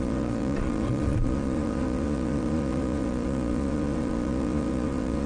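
Steady electrical hum, a low buzz with many evenly spaced overtones. A few faint soft blips come in the first second and a half.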